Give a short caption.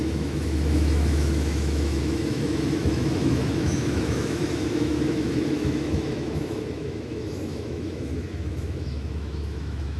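Express passenger train of Daewoo coaches pulling out of a station: a rolling rumble of wheels on rail that slowly fades as the train draws away.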